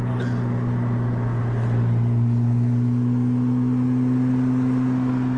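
Porsche Cayman S flat-six with an Armytrix exhaust (headers, sport cats, titanium cat-back) droning steadily at an even cruise, heard inside the cabin. It grows a little louder about two seconds in.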